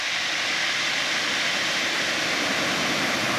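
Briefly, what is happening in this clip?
Surf: a wave breaking on a gravel beach.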